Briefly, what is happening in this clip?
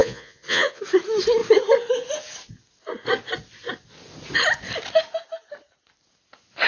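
A young woman laughing hard in fits.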